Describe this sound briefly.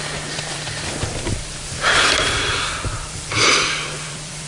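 A person breathing hard while trudging through deep snow with poles.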